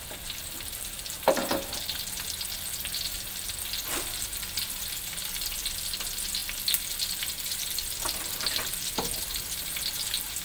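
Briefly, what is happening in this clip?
Sliced chilies, shallots, garlic and ginger sizzling in hot oil in a metal wok, the hiss starting suddenly as they are tipped in. A metal spatula scrapes and knocks against the wok now and then as they are stir-fried.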